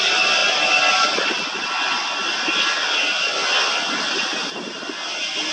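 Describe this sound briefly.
Jet engines of an easyJet Airbus A320-family airliner running at high power on the runway.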